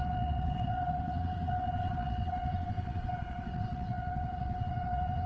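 Railway level-crossing warning alarm sounding a steady high tone that breaks briefly a little faster than once a second, with a low rumble underneath. It signals that the barriers are down for an approaching train.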